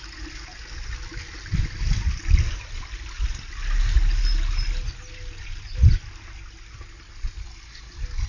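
Water trickling steadily, with gusts of wind buffeting the microphone now and then.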